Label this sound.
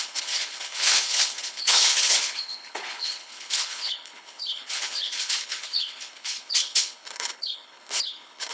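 wood knocks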